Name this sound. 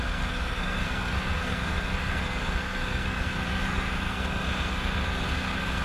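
ultralight aircraft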